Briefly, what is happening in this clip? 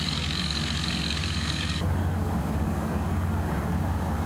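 Flexwing microlight trike's engine and propeller running steadily, the drone changing in pitch at each of several cuts.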